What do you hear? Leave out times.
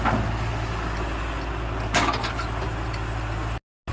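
Diesel engine of a JCB JS81 tracked excavator running steadily while it digs and loads rock, with a few sharp knocks of the bucket and stones.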